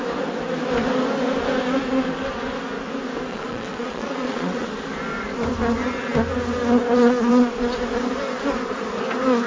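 Honeybees buzzing in large numbers over an open hive's frames: a steady, many-voiced hum whose pitch wavers slightly.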